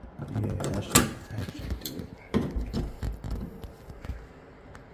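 Metal pliers clicking and scraping against the metal sleeve and plate of a shower valve trim as its small tabs are worked outward, in a few sharp clicks and knocks, the loudest about a second in.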